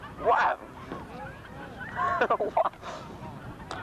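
Geese honking: a short burst of calls about half a second in, then a longer, louder run of honks around two to three seconds in.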